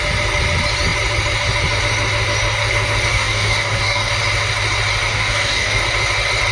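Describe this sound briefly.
Adelaide 3000/3100-class diesel railcars idling at a platform: a steady low engine hum with a constant higher whine over it.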